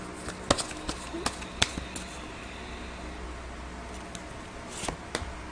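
Oracle cards handled on a wooden table: a few light clicks and taps, several in the first two seconds and two more about five seconds in, as a card is moved and turned. Under them a faint steady low hum, noise from a faulty microphone.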